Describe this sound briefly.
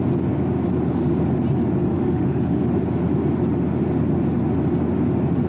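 Steady in-flight cabin noise of a Boeing 737-800, heard from a seat over the wing: a loud, even, low roar of its CFM56-7B engines and the air rushing past the fuselage, unchanging throughout.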